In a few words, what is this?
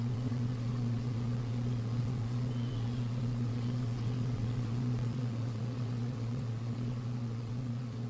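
hum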